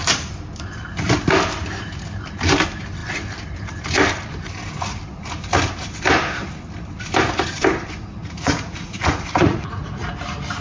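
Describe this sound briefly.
Kitchen clatter.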